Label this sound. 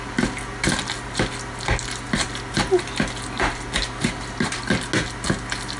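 kitchen utensil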